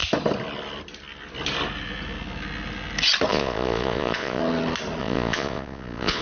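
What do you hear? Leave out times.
Two plastic Beyblade spinning tops knocking against each other as they spin in a plastic stadium.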